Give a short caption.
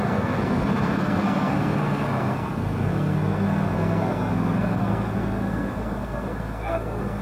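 A motor vehicle engine running close by with a steady low hum.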